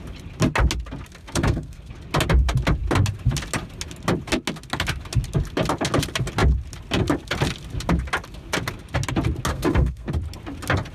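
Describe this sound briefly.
Hailstones hitting a vehicle's windshield and body, heard from inside.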